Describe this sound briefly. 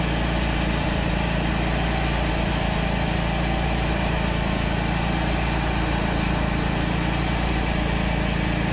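Portable band sawmill's engine running steadily while the band blade saws along an oak log.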